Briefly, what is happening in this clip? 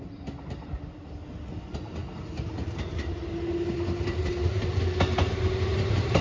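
JR 213 series electric train passing close by: wheels clacking over the rail joints, with a whine that rises steadily in pitch.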